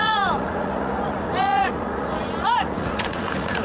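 A young player's voice shouting three high-pitched calls, the snap count at the line of scrimmage, with the last one short and sharp. Scattered short clacks follow near the end as players start to hit.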